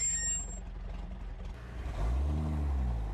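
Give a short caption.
A 1934 Lagonda M45's 4.5-litre Meadows straight-six engine running under way.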